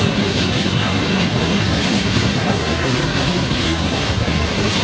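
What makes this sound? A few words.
freight train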